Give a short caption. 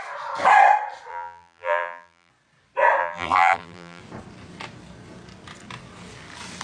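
A dog barking.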